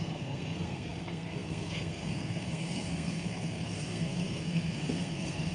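PE protective film coating machine running steadily, a constant low hum with an even hiss of film travelling over its rollers.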